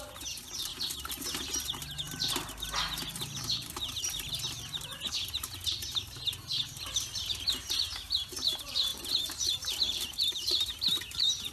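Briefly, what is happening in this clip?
A brood of newly hatched ducklings peeping continuously, many rapid high-pitched peeps overlapping.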